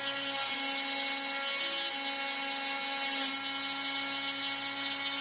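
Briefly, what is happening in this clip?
Bosch Colt router running as the spindle of a Probotix X90 CNC router, its 1/8-inch single-flute end mill milling a pocket in scrap Ikea shelving board: a steady high motor whine over cutting noise.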